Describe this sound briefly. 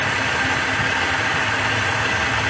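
Metal lathe facing a large disc-shaped gear blank with a brazed carbide-tipped tool.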